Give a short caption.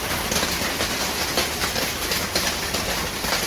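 Steady rain: an even hiss with many sharp ticks of drops striking surfaces.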